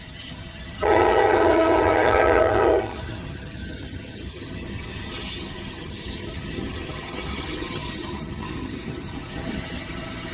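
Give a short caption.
EMD GP40WH-2 diesel locomotive approaching, its air horn sounding the grade-crossing signal: long, long, short, long.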